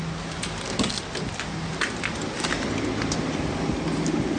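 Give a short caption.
Knocks and clicks of a person climbing into the back seat of a police car, over a steady low rumble of the vehicle.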